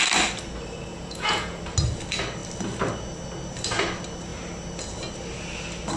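Crushed ice and water poured from a plastic blender jug onto a stainless steel plate: a short splashing rattle at the very start, then scattered light clicks and taps as ice pieces are pushed around the metal plate.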